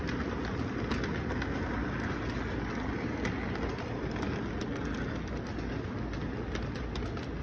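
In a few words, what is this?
model train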